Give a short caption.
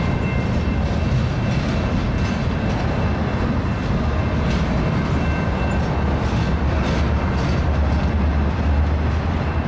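Double-stack intermodal container train rolling past: a steady loud rumble of steel wheels on rail, with scattered clicks and a few faint steady high-pitched ringing tones over it.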